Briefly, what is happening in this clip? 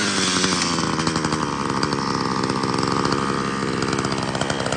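Shindaiwa two-stroke chainsaw ripping lengthwise through a log.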